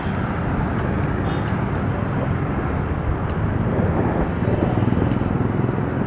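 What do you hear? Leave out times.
Road traffic and wind noise picked up by a bicycle-mounted action camera while riding in city traffic: a steady rumbling haze with a few faint clicks.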